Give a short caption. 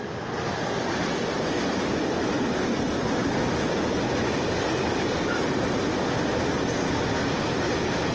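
Freight train passing at speed close by.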